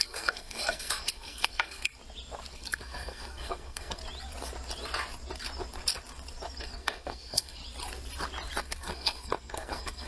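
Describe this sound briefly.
Chopsticks clicking against bowls and dishes, with chewing, many short irregular clicks throughout; a low steady hum underneath.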